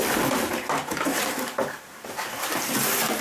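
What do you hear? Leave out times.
Extrema Ratio Task C knife cutting and tearing through a corrugated cardboard box in repeated long strokes, with the cut cardboard scraping and rustling. The blade is drawn with pull and pressure so the box falls apart in shreds.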